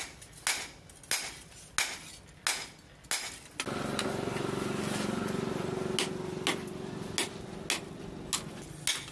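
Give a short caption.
A steel hammer strikes a steel blade cut from a disc plough, resting on a steel post anvil.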